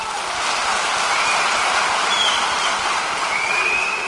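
Audience applause: a faint, steady clapping that rises at the start and holds evenly.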